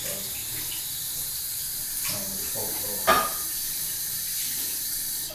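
A steady hiss, like running water, that cuts off suddenly just before the end, with a single short knock about three seconds in.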